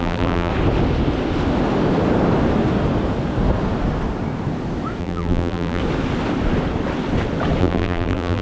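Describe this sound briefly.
Ocean surf breaking and washing up the sand in a steady wash, with wind buffeting the microphone and adding a low rumble.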